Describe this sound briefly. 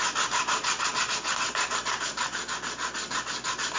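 Sandpaper rubbed by hand over a small wooden dollhouse stove part in rapid, steady back-and-forth strokes.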